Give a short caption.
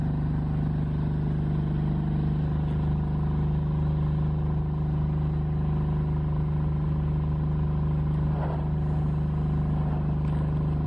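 Kohler diesel engine of a TowerLight VB-9 lighting tower, driving its 5 kVA generator and running at a steady speed with an even hum while it powers the four 400 W metal halide lamps.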